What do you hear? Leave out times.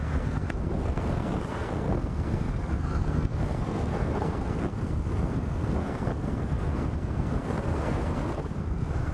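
Yamaha XT 660Z Ténéré single-cylinder engine running steadily at highway cruising speed, a constant low drone, with wind rushing over the microphone.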